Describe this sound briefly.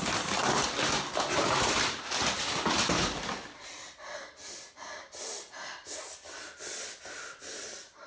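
Crumpled paper and foil wrapping being torn off and crinkled in fast, dense rustles and rips.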